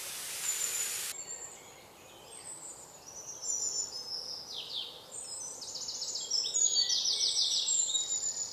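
Small birds chirping and trilling in quick runs of repeated high notes, growing louder from about three and a half seconds in. Before that, a steady outdoor hiss cuts off abruptly less than one and a half seconds in.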